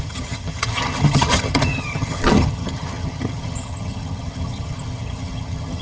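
Honda car door shut once, a single heavy thunk about two and a half seconds in, after a few small knocks and rustles of someone climbing out of the driver's seat.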